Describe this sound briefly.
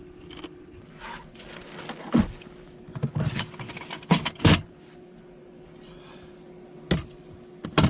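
Scattered knocks, clicks and rustles from handling gear and moving about inside a truck-bed camper shell, coming irregularly and in small clusters, over a steady hum.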